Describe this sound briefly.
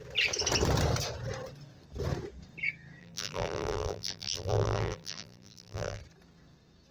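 Budgerigars chirping in short bursts, with wings flapping as birds flutter and fly close by.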